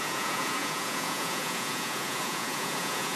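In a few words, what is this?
hand dryer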